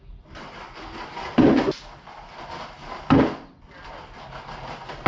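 Three sharp wooden knocks, about one every two seconds, with a rough rolling scrape between them as a stick and a skateboard are knocked and pushed across a concrete floor.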